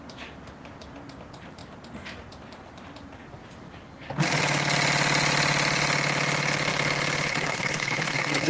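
Atlas AT7667 cylinder-arm zigzag industrial sewing machine starting up about halfway through and stitching leather at high speed: a fast, even needle rhythm that holds steady once it is going.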